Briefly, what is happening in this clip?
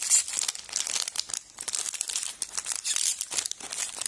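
Plastic biscuit packaging crinkling and rustling continuously as it is handled, a dense run of crisp crackles. It comes from a twist-tied outer bag and a small Julie's Peanut Butter biscuit wrapper.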